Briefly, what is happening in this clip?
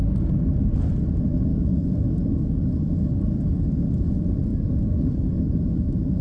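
Steady low rumble inside the cabin of a Boeing 767-300 airliner rolling on the ground just after landing. It is the noise of the engines and the wheels on the runway.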